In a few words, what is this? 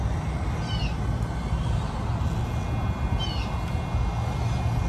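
RC car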